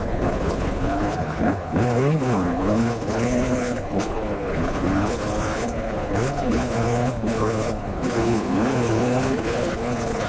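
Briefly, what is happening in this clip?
Yamaha YZ250 two-stroke single-cylinder engine under hard riding, revving up and down through the gears.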